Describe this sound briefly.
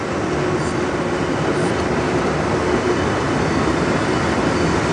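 Siemens Vectron electric locomotive and its freight wagons passing: a steady rolling rumble of wheels on rail with a faint steady tone, growing louder.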